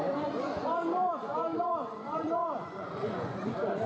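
Several voices shouting and chattering at once at a youth grappling match: coaches and spectators calling out, with three loud drawn-out shouts between about one and three seconds in.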